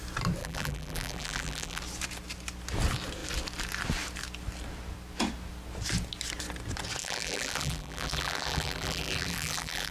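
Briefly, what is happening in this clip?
Adhesive tape being peeled off a rifle stock and crumpled, in irregular rustling, tearing pulls.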